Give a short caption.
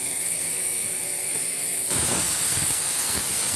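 A CNC plasma cutter's torch is cutting aluminum sheet, giving a loud, harsh, steady hiss with a high whine.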